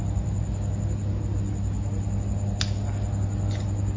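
A steady low hum, with three short sharp clicks in the last second and a half.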